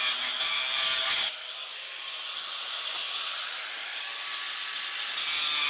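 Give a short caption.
Handheld corded angle grinder cutting a wooden board. Its motor whine wavers and dips as the disc bites into the wood.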